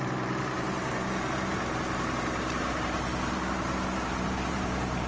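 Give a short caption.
Schlüter Super 1500 TVL tractor's diesel engine running steadily under load while pulling a plough through the ground.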